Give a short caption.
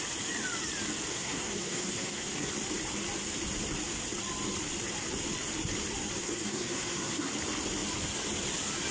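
Water gushing steadily from the fountains of a splash-pool water slide and splashing into the shallow pool.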